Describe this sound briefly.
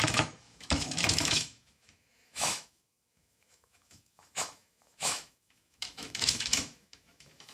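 Yorkshire terrier's claws scratching and tapping in quick bursts against a terrarium's glass front and metal vent strip.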